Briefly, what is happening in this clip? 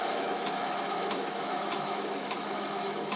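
Electric trailer tongue jack running as it lowers the trailer tongue onto the weight-distributing hitch.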